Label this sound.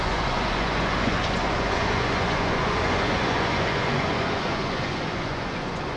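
truck engine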